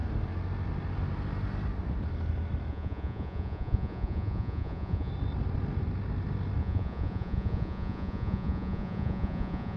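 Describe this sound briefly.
Bajaj Pulsar NS125's single-cylinder engine running steadily while the motorcycle rides at road speed, its pitch drifting up and down slightly with the throttle. A heavy low wind rumble on the microphone runs under it.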